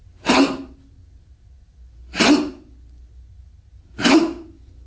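Three sharp, forceful exhalations about two seconds apart, each a short explosive puff of breath with a little voice in it, pushed out with each fajin power strike of Chen-style taijiquan.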